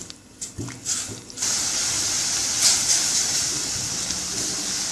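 Tomato and ground spice paste sizzling in a little water in a kadai on medium heat, being cooked down without oil, while a silicone spatula stirs it. A few light spatula knocks at first, then a steady hiss about one and a half seconds in.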